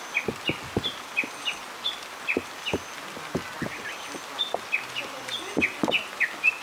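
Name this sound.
birds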